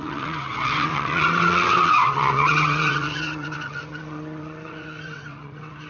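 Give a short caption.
Nissan 350Z's V6 held at high revs while it spins donuts, its tires squealing and smoking on the asphalt. The engine note and tire noise swell in four loud surges, each time the car comes round.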